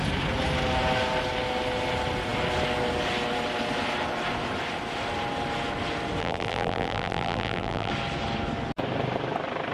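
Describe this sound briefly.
Eurocopter AS365 N3 Dauphin twin-turbine helicopter flying past: loud, steady rotor and engine noise with whining tones that slowly slide up and down in pitch.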